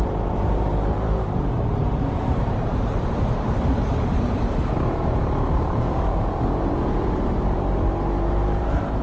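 Motorcycle riding in traffic: its engine running steadily under a heavy rumble of wind and road noise, the engine pitch climbing slightly in the second half as it picks up speed.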